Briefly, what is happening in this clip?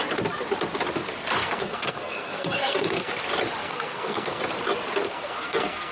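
Wooden oars of a plastic rowboat being worked, with frequent irregular sharp knocks and clicks of the oars in their oarlocks and water splashing off the blades.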